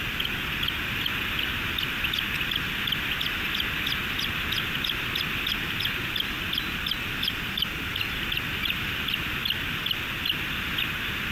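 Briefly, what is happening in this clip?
Ospreys calling.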